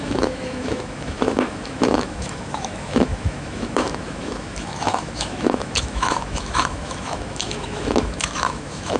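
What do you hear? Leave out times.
Close-up biting and chewing of a broken clay kulhad (terracotta cup).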